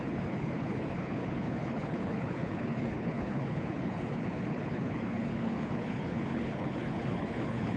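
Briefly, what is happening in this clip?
JR Kyushu 800 Series Shinkansen pulling out of the station and accelerating away.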